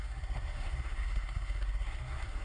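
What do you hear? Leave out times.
A 31 hp Mud Buddy Hyperdrive surface-drive mud motor runs steadily, pushing an aluminium boat through flooded water.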